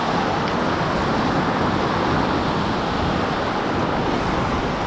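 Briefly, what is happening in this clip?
Surf washing onto a sandy beach.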